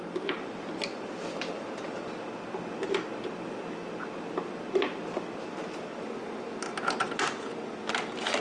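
Scattered light clicks and knocks from hands handling equipment, over a steady faint hiss. The clicks come in a cluster near the end.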